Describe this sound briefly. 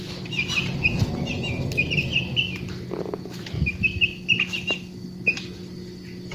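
A brood of young, partly feathered chicks peeping continuously in quick, high chirps, with scattered sharp taps as they peck at a plastic trough feeder. A steady low hum runs underneath.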